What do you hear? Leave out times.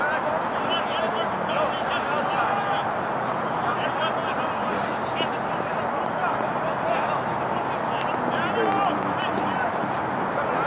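Indistinct overlapping voices of players and onlookers calling and talking across a football pitch: a steady murmur of speech with no single clear voice.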